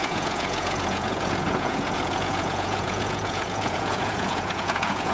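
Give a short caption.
Bulldozer's diesel engine running steadily with a deep, even drone.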